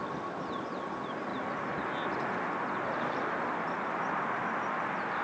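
Blue Islands ATR 72-500's Pratt & Whitney PW127 turboprops and propellers running as the aircraft rolls out on the runway after touchdown: a steady rushing drone that grows slightly louder over the last seconds, with a faint thin tone that fades out about half a second in.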